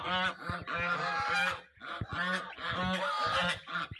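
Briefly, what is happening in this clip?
A flock of domestic geese honking continuously, many loud calls overlapping with hardly a pause. The geese are agitated, calling with necks stretched low in defence of their goslings.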